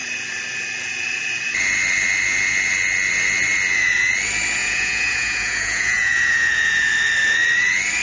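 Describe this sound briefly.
Small battery-powered RC toy helicopter's electric motors and rotor blades giving a steady high-pitched whine.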